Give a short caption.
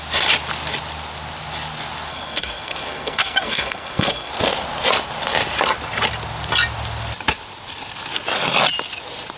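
Shovel digging into rooty, stony forest soil: irregular sharp chops and scrapes as the blade is driven into the ground and through roots.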